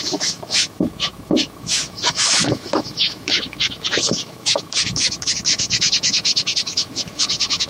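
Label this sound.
marker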